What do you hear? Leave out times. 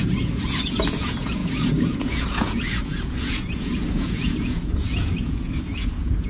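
Outdoor ambience with wind rumbling on the microphone.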